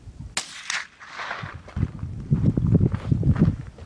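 A single small-calibre scoped rifle shot: one sharp crack about half a second in, a second softer crack just after it and a short trailing tail. From about two seconds in, a run of low knocks and rustling close to the microphone.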